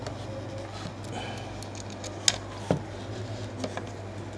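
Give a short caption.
Small clicks and taps of a tiny screw and a sheet-metal strap being handled against a plastic toy boat hull.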